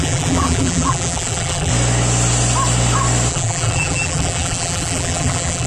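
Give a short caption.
Hot air rework station blowing a steady hiss of hot air over the memory chips of a DDR3 RAM module, reflowing the solder at the chips' corners in a last attempt to revive the dead module. A low steady hum runs under it, and a few short chirps sound now and then.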